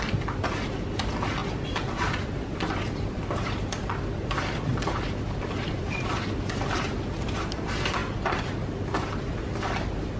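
Paper banknotes being counted by hand, each bill peeled off the stack with a short crisp rustle or flick, a couple each second at an uneven pace.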